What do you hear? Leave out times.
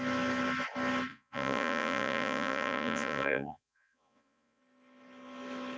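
Steady electrical hum or buzz picked up by an open microphone on a video call: stray noise from an unidentified participant.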